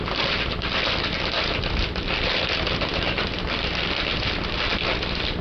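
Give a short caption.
Clear plastic packaging bag crinkling and crackling as it is handled and turned over, with a toy sealed tight inside. The crackling is continuous, with irregular sharper crackles.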